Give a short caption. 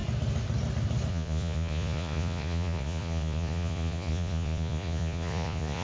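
Harley-Davidson Night Train 1450's air-cooled V-twin engine idling steadily.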